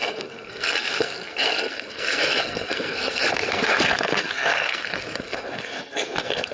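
Footsteps crunching and rustling through dry fallen leaves and twigs, with crackling clicks, loudest about three and a half seconds in as the handheld camera is swung about.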